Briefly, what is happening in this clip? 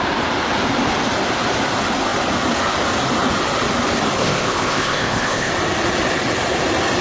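Waterfall and stream water rushing steadily over rock.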